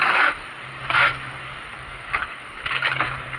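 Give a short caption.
Trowel scraping mortar off a hand-held board and throwing it onto a window reveal being rendered.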